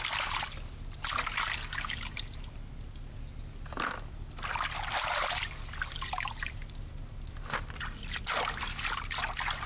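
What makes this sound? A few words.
water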